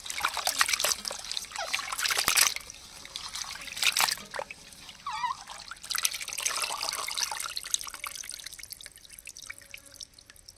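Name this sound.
water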